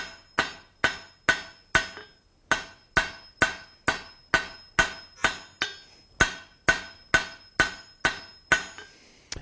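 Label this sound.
hammer on anvil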